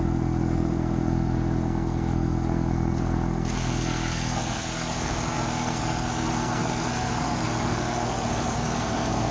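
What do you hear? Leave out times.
Tractor-driven wood chipper running, with the tractor engine's steady drone underneath.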